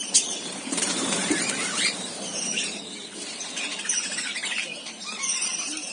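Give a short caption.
A flock of budgerigars chattering and chirping, with wings flapping in several bursts.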